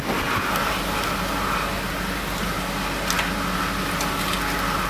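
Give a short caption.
Hurricane-force wind with driving rain.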